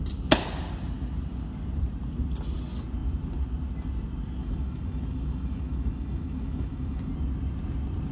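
Steady low rumble of a car driving, heard from inside the cabin, with a single sharp firework bang about half a second in.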